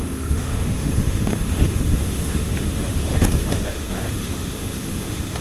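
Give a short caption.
Wind buffeting the microphone and bicycle tyres rumbling over a paved path while riding.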